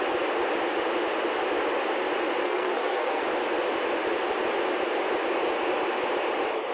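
Steady FM static hiss from a receiver on the ISS downlink between transmissions: the station has stopped sending after "over", so only the receiver's own noise is heard. Near the end the hiss fades as the ISS transmitter comes back on, with a few sharp clicks just before the reply.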